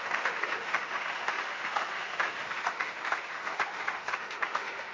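Comedy club audience applauding, many hands clapping at once.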